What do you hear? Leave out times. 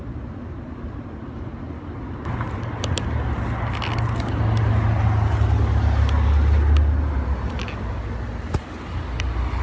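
Street traffic.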